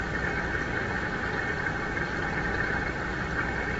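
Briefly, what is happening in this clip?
Small waterfall pouring steadily into a koi pond: a constant rush of splashing water that never changes, with a steady low hum underneath.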